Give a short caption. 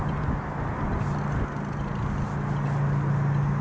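Riding noise from a bicycle and its rider's chest-mounted camera: wind and tyre noise, with a steady low hum that slowly drops in pitch.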